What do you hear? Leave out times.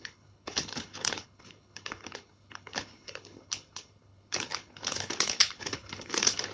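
A clear plastic packaging bag holding a squishy toy, crinkling and rustling in the hands in irregular bursts.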